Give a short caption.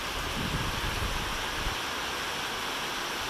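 Steady rain falling, an even hiss.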